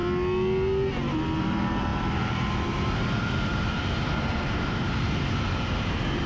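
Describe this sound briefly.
Yamaha FZ6's inline-four engine heard from on the bike, running at high revs at highway speed over steady wind rush.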